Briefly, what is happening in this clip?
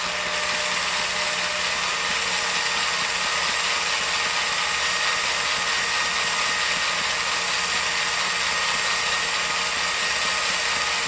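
Home-movie film projector running: a steady motor whir with a fast, even mechanical clatter from the film transport.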